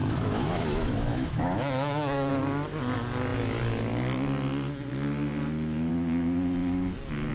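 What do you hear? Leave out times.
Enduro motorcycle engines revving hard, rising in pitch through the gears and dropping back again and again.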